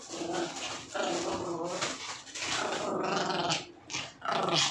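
Two small dogs growling and snarling in rough play-fighting, in several bursts, loudest near the end.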